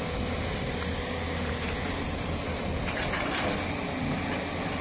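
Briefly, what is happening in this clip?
JCB 205 tracked excavator's diesel engine running steadily under load as the bucket pushes through brush and small trees, with a few sharp cracks of branches snapping.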